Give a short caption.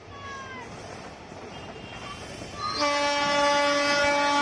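A Bangladesh Railway diesel-electric locomotive hauling a passenger train approaches and grows louder.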